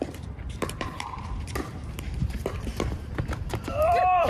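Pickleball rally: irregular sharp pops of paddles striking the hollow plastic ball, with the ball bouncing on the hard court. Near the end a player lets out a loud shout, the loudest sound here.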